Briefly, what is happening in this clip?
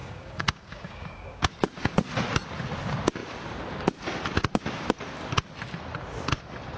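Fireworks display.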